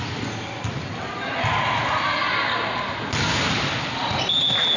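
Volleyball hit back and forth in a rally in a large, echoing gym: sharp smacks of hands on the ball, the loudest about three seconds in, over players' shouts and voices.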